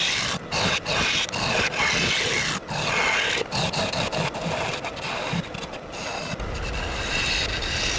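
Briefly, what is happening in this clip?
Bowl gouge cutting a spinning rowan bowl blank on a wood lathe: a steady scraping hiss of the tool peeling shavings off the wood.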